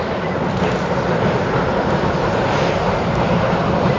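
OKz32-2 steam locomotive working a train on the approach, heard as a steady rumble of exhaust and running gear that grows gradually louder.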